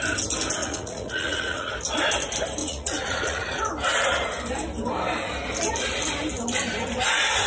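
A man breathing hard through a resistance-band exercise, with a sharp, hissy exhale about three and a half seconds in and another near the end, and softer breaths between.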